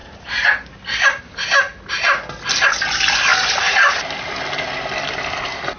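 Water poured from a pot into an empty aluminium basin, a rushing splash from about two and a half seconds in that cuts off just before the end. Before the pour comes a run of short, sharp sounds about twice a second, louder than the water.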